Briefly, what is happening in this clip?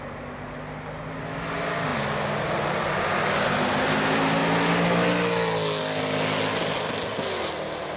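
A car drives past on the track with its engine running under power.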